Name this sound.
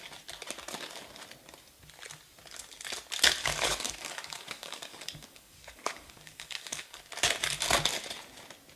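card pack wrapper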